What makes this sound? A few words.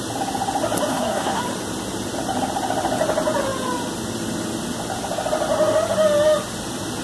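raccoon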